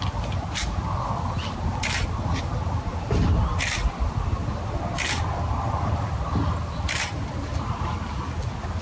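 Camera shutter firing single frames, about seven separate clicks spaced one to two seconds apart, with a dull thump about three seconds in.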